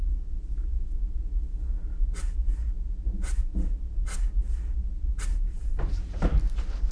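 Short scratchy strokes of a watercolour brush on rough paper, about one a second, coming closer together near the end, over a steady low hum.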